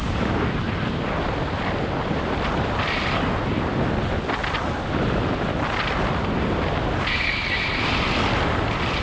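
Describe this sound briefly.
Wind buffeting the microphone while skiing downhill, with the skis hissing and scraping over groomed snow.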